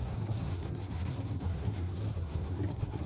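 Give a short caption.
Drag race car engine idling steadily, a loud, even low tone with no revving.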